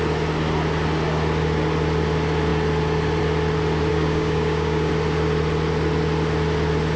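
Marine travel lift's engine running at a steady pitch with an even drone as the lift carries a boat hung in its slings.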